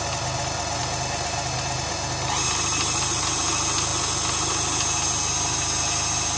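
KitchenAid Classic stand mixer's motor running its pasta roller attachment as a sheet of pasta dough is fed through the steel rollers, a steady whirring hum. The sound turns a little brighter about two and a half seconds in.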